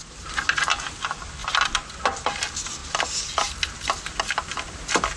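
Irregular small clicks and rustles as e-bike wiring and plastic plug connectors are handled and pushed together by hand.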